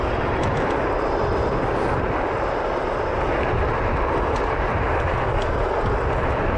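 Steady rush of wind over the microphone, mixed with tyre and ride noise, from an electric scooter (Varla Pegasus) picking up speed downhill. It gets a little louder about halfway through.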